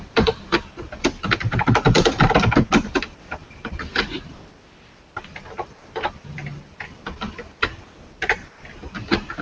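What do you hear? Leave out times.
Typing on a computer keyboard: irregular runs of key clicks.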